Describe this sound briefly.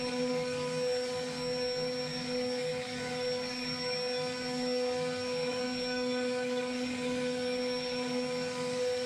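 CNC router spindle running with a steady whine while its bit carves a relief pattern into a wooden panel.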